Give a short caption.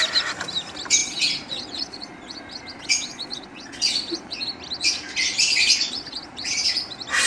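A brood of newly hatched chicken chicks peeping, many short high calls overlapping.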